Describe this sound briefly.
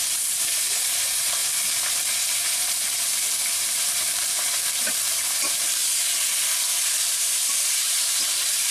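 Freshly added ridge gourd and potato pieces sizzling in hot oil in a wok over a wood fire: a steady frying hiss.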